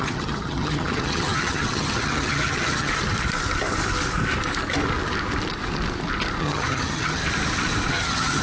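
Mountain bike riding down a dirt singletrack: a rough, jittery rumble from the tyres over the trail, with wind buffeting the microphone and scattered sharp clicks and knocks from the bike rattling over bumps.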